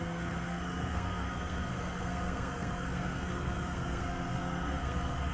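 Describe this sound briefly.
Arctic Cat ZR 6000 RR snowmobile's two-stroke 600 twin running at a steady cruising speed along a trail.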